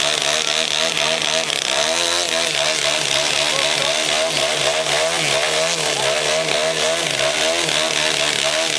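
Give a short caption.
Engine and propeller of a large aerobatic radio-control airplane hovering nose-up. The pitch keeps rising and falling as the throttle is worked to hold the hover.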